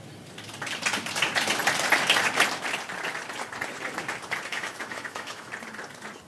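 Audience applauding: many people clapping, starting about half a second in, loudest around two seconds, then dying away.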